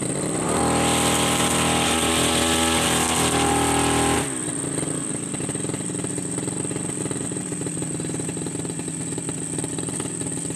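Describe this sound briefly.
Petrol brush cutter engine running at high revs while cutting long grass and weeds.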